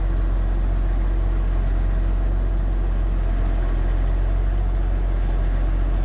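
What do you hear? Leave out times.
A heavy engine running steadily.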